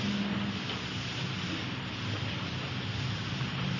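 Steady hiss and low hum: the noise floor of an old tape recording of a lecture hall, with no distinct sound event.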